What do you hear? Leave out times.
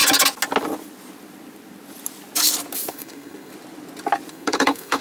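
Metal sole of a vintage Anchor hand plane scraping on an abrasive strip in three long bursts.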